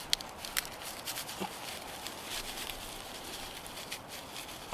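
Dry birch bark strips crackling as they are handled and pressed into a tinder bundle: a few sharp crackles, several early on and one around four seconds in, over a steady background hiss.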